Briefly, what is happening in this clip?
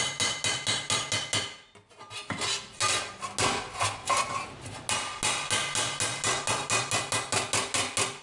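A hand hammer striking sheet steel on an anvil, each blow ringing with a short metallic tail, forming a rounded corner in a patch panel.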